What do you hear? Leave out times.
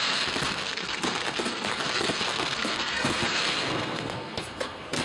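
Aerial fireworks show: shells bursting in a rapid, unbroken barrage of bangs and crackles.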